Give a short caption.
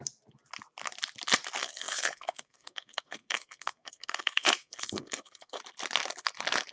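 Foil wrapper of a baseball card pack being handled, torn open and crinkled, with scattered clicks of card handling.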